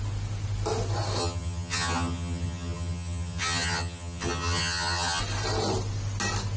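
A metal ladle stirring a thick coconut-milk sardine curry in a metal wok, scraping through the gravy with four sharp clinks against the pan. A steady low hum runs underneath.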